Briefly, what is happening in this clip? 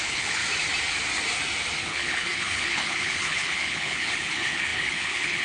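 Rotary bottle-filling machine running, giving a steady hissing, whirring mechanical noise as water bottles are filled.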